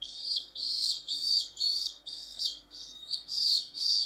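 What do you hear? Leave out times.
Baby pigeon (squab) peeping.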